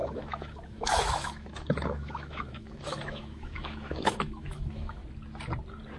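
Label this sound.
boat engine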